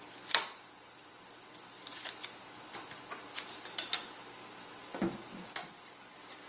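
Light clicks and taps of thin wooden sticks being handled and set down on a table, scattered with short quiet gaps. One sharper click comes near the start and a duller knock comes near the end.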